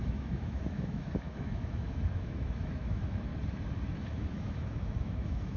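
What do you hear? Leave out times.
Freight train of autorack cars rolling past close by: a steady low rumble of wheels on rail.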